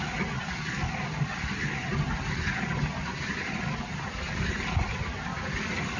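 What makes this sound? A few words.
hose spray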